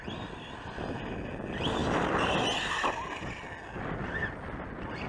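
Losi Lasernut U4 RC truck's electric motor whining up and down in pitch as it is throttled. From about one and a half to three seconds in there is a louder rush of noise, the loudest part.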